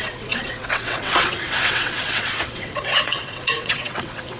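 Metal fork and spoon scraping and clinking against a plate while gathering noodles, with a cluster of sharp clinks about three seconds in.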